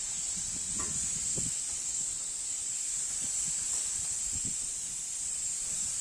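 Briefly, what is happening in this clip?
Compressed-air gravity-feed spray gun spraying metallic car paint.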